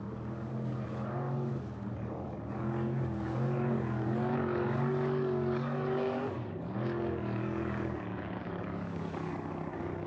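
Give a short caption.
A 1971 Hallett flat-bottom boat's engine running hard across the water.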